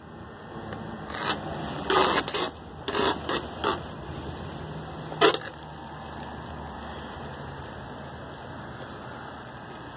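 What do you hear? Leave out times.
Handling noise from a handheld camera: scattered, irregular clicks and rubs.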